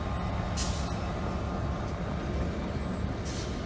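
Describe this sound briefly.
EMD GP50 diesel locomotive (16-cylinder two-stroke) running with a steady low rumble as it moves a cut of tank cars slowly. Sharp metallic clanks and clicks from the cars come at irregular intervals.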